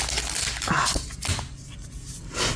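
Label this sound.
booster pack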